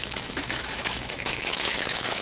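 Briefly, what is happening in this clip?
A dry, dead branch crunched and snapped in the hand close to a microphone: a dense run of brittle crackling and small snaps. Its crunchiness is the sign of wood long dead and dried out.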